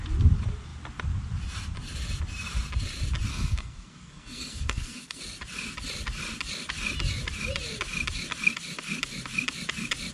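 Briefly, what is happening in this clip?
Wooden bow drill being worked to start a fire: the spindle rubbing back and forth against a wooden fireboard in steady, rapid strokes with a faint squeak.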